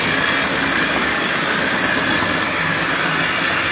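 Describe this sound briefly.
Tri-ang OO-gauge model Britannia locomotive hauling a rake of Pullman coaches round the layout.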